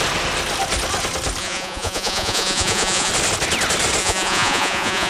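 Sustained rapid automatic rifle fire from several guns at once, a dense continuous fusillade, with a brief shout near the end.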